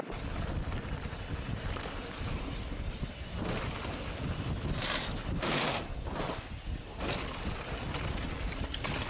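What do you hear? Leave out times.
Wind buffeting a helmet-mounted action camera's microphone on a fast mountain-bike descent, mixed with tyre noise and rattles from the bike on a loose dirt trail.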